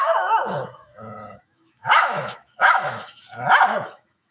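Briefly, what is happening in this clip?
Dogs barking angrily at one another in a standoff.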